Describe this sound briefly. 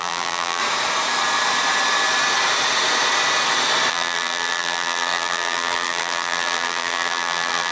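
Handheld electric heat gun: a few clicks.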